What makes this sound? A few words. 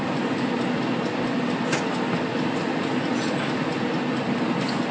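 air fryer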